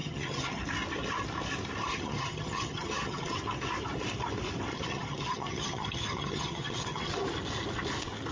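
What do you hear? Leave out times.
Milk squirted by hand from a cow's teats into a steel bucket: a steady run of hissing squirts spattering on the milk already in the pail.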